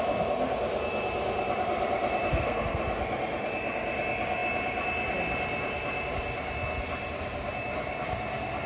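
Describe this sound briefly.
Model trains rolling on the layout's track: running noise of the wheels and motors.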